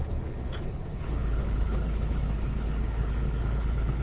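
Truck's diesel engine running, heard from inside the cab over road noise. Its low drone drops to a lower note about a second in.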